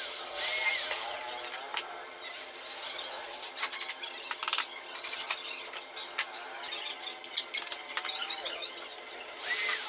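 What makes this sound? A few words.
power drill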